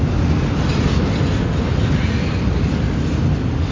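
Double-stack intermodal well cars creeping past on the rails, a steady low rumble of steel wheels on track.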